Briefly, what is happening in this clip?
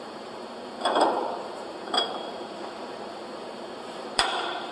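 A steel half-coupler knocks and clinks against the concrete pump's piston rod and adapter as it is fitted by hand: a few separate metal knocks.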